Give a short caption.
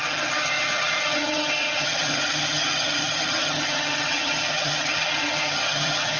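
Spindle of a three-spindle STM1325-3T CNC wood router running at high speed while its cutter engraves lettering into a wood panel: a steady hum under a dense hiss from the cut.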